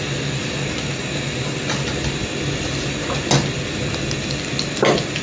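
Bread rolls deep-frying in hot oil, a steady sizzle and bubbling as they brown, close to done. Two sharp clicks cut through it, about three and a half seconds in and again near the end, the second the loudest.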